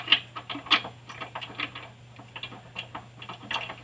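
Irregular light metallic clicks and taps of a nut, washer and bolt being handled and threaded by hand as a bypass oil filter housing is fitted to its steel mounting bracket.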